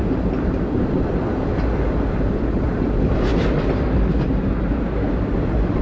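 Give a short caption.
Steady rumble of a passenger train's wheels rolling on the rails, heard from the rear open platform of the last car.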